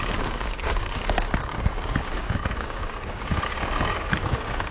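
Mountain bike with studded tyres riding over snow and ice: a steady crackling crunch under the tyres with many scattered clicks and knocks.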